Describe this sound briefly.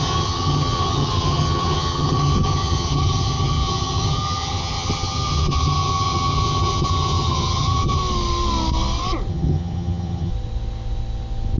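Air-powered dual-action (DA) sander running against a brake rotor, scuffing off the surface rust.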